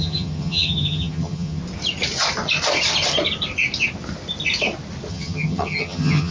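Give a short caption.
Young Sasso crossbreed chicks peeping in short, scattered chirps.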